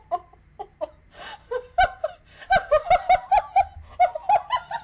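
A woman laughing hard in high-pitched, rhythmic bursts, several a second, part of it muffled behind her hand; the laughter thins out about half a second in, then picks up again strongly.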